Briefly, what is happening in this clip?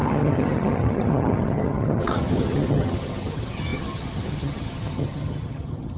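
Rain falling steadily.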